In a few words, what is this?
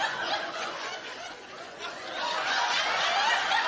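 audience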